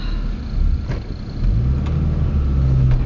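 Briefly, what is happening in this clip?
Suzuki Vitara's engine running, heard from inside the cabin, while the 4x4 drives over rough off-road ground, with scattered knocks and rattles.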